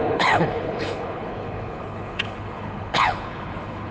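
A man clearing his throat twice, about three seconds apart, through a handheld microphone. Each is short and sharp, with a voiced tail that falls in pitch.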